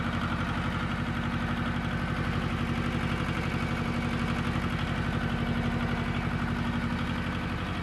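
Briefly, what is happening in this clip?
Yanmar YM1500 compact tractor's diesel engine idling steadily just after a cold start, having caught right after cranking.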